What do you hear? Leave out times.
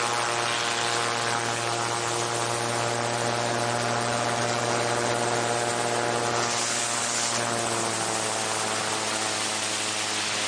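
Gyroplane's engine and pusher propeller running at steady power in flight, heard close up from a camera mounted on the airframe, with wind rushing past.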